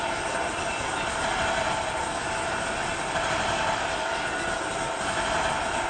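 Live experimental sound performance imitating textile-mill machinery: a steady, dense, grainy mechanical noise with little bass.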